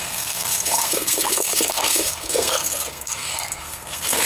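English bulldog making short grunting and whining noises as it noses and mouths a ball, with scuffing and rustling in dry grass.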